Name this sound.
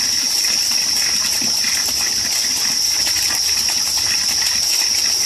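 crickets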